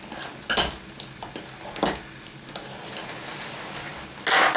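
Dissecting scissors cutting down through a chicken's rib cage: a few short, sharp snips, then a louder burst of handling noise about half a second long near the end.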